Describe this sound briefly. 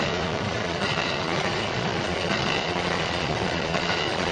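JR West electric train approaching slowly over points.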